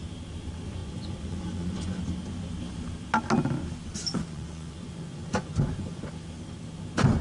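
Steady low hum inside a standing double-decker passenger train's compartment. It is broken by several sharp knocks and bangs: two close together about three and a half seconds in, two more near six seconds, and the loudest about seven seconds in.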